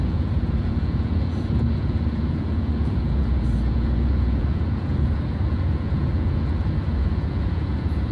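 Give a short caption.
Steady road and engine noise heard inside a moving car's cabin: an even low rumble with a faint steady hum.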